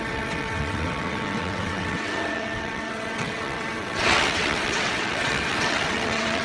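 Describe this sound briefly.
Hydraulic horizontal baler running: a steady machine hum with several held tones over a rattling haze.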